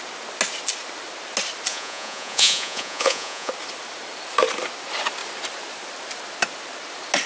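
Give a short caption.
Repeated sharp knocks of a tool striking wood, irregularly spaced.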